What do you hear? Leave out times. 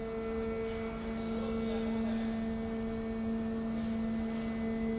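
Steady electric machinery hum from wagon tippler plant equipment: a low constant tone with a higher overtone over a level background noise.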